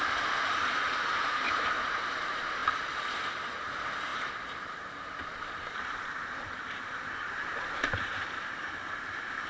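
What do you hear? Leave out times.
Whitewater rapid rushing steadily around an open canoe as it runs down through the churning water.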